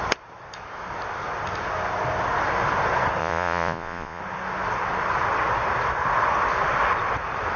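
Steady din of interstate highway traffic, a wash of tyre and engine noise. It drops off sharply just under half a second in and swells back over the next couple of seconds.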